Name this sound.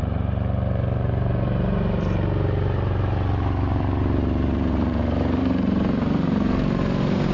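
tiltrotor aircraft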